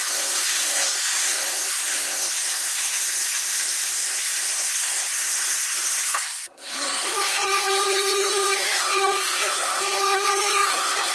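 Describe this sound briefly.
Corded jigsaw running steadily as it cuts a curve through a pine board.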